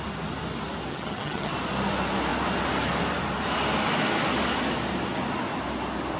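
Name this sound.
traffic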